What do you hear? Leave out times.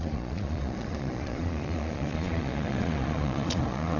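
Steady rushing rumble of surf and wind on a beach.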